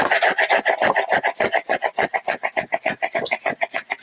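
Rapid back-and-forth scribbling strokes on a hand-held sheet of paper as it is coloured in, a scratchy rasp at about eight or nine strokes a second.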